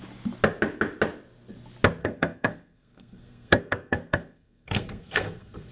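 Knuckles knocking on a door in several quick rounds of four or five raps each, about a second and a half apart.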